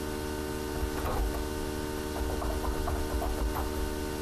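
Steady electrical hum, with a few faint, separate keyboard key clicks in the middle of the stretch.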